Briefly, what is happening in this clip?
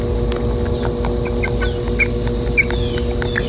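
Chickens clucking softly while they feed.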